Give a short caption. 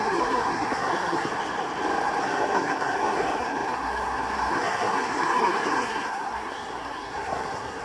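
Go-kart engine heard onboard, running hard with its pitch rising and falling as it speeds up and slows, dropping noticeably a few times for corners.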